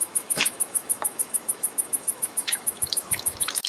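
An insect chirping steadily in a high-pitched, even pulse of about seven chirps a second. A sharp click about half a second in and a few light ticks later come from the plastic bottle being handled with gloved hands.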